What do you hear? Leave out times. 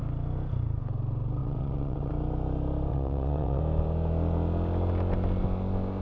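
Yamaha Sniper 155's single-cylinder engine idling with a fast, even pulse.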